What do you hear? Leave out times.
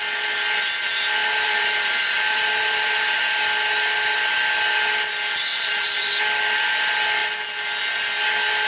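Rikon benchtop disc sander running steadily, with a cast resin pen blank in a truing jig pressed against the spinning sanding disc to square its ends.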